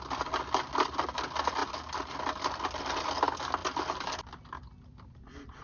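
A straw stirring ice in a plastic cup of iced coffee: rapid rattling and clicking that stops suddenly near the end.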